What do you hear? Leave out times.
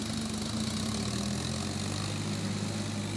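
Diesel engines of a Farmtrac 45 and a Sonalika DI 50 Sikander tractor running steadily under load as the two tractors pull against each other in a tug-of-war.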